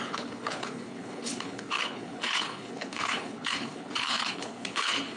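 Hand-twisted pepper mill grinding peppercorns: a series of short gritty crunches, roughly two a second.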